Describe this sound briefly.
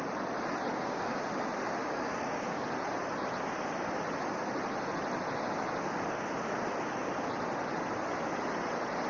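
Heavy, steady rush of water pouring out below the Oker dam, a dense roar with no let-up, released while the reservoir is close to full.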